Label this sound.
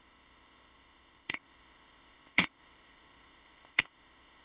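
computer mouse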